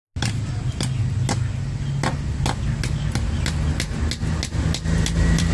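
Hammer tapping a wooden sickle handle about fifteen times, two to three sharp blows a second, driving it onto the hot tang, which smokes as it burns its way into the wood. The blows start abruptly just under half a second in.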